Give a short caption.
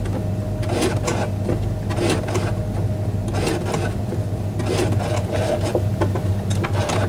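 Electric sewing machine stitching slowly through hard felt: the motor hums steadily under a run of needle strokes, with a couple of sharper clicks late on.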